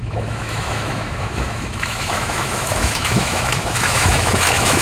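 Water splashing as two swimmers kick and stroke across a swimming pool toward the microphone. The splashing grows louder and busier over the last few seconds.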